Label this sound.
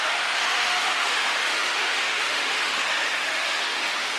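applause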